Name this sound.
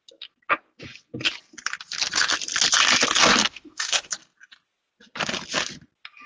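card pack wrapper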